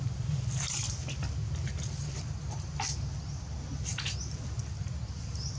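Macaques giving short, high-pitched squeals, about three of them, each sliding down in pitch, over a steady low rumble of background noise.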